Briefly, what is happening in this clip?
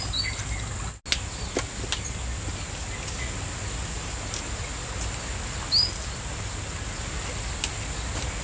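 Crisp, irregular snaps of fresh genjer (yellow velvetleaf) stalks being broken by hand, over a steady low rumble and a constant high tone.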